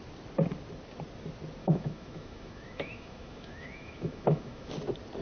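A few soft, sharp knocks of wooden hive frames being shifted and straightened in a honey super, four in all and a second or so apart. Two short rising chirps sound faintly in the middle.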